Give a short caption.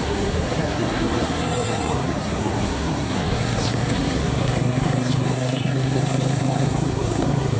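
Diesel-electric locomotive engine running as the train approaches slowly.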